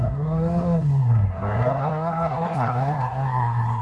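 Race buggy's engine being driven hard through corners, its pitch dropping and climbing again several times as the driver lifts and gets back on the throttle, with tyres squealing on the tarmac in the second half.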